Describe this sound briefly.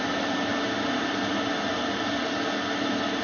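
Electric drill motor, used to drive a buffing wheel for polishing silver, running at a steady speed with an even hum.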